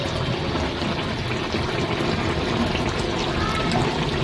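Chicken curry simmering in its oily gravy in an iron kadhai: a steady bubbling sizzle with small scattered pops.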